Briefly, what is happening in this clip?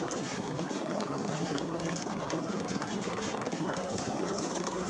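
Steady wind rushing over the camera's built-in microphone, an even noisy hiss with no distinct events.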